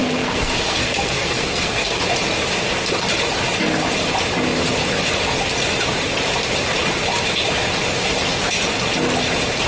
Soundscapes > Nature
Rain drips onto a boiler stereo
Listen to raindrops hitting a boiler from time to time.